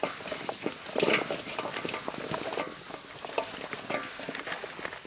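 Gloved hands mixing a large aluminium basin of raw chicken feet coated in white powder: a dense, continuous crackling and clicking of the feet and plastic gloves rubbing and knocking together and against the basin, louder about a second in.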